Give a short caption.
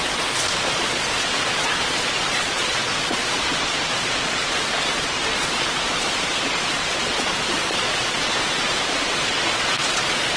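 Steady rain falling on leaves and a puddle, with scattered drop taps.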